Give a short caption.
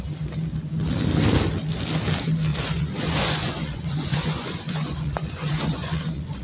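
Fabric rustling and rubbing close to a phone's microphone, in uneven waves with a few small clicks, over a steady low hum.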